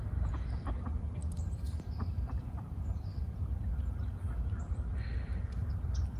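Geese and ducks on a pond calling: faint scattered calls, then one louder call near the end, over a steady low rumble.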